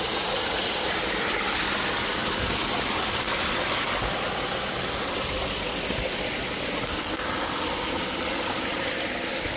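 A stream running steadily, with a couple of sharp snaps as the walker moves through dead branches and undergrowth.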